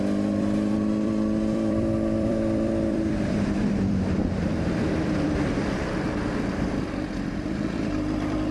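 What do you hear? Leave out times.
Sport motorcycle's engine heard from on board while riding.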